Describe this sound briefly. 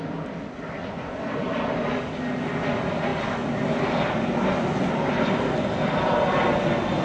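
Jet airliner flying low overhead.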